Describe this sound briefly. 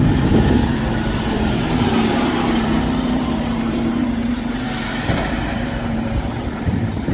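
Dennis Elite refuse truck running at the kerb while its electric bin lifts tip and lower wheelie bins.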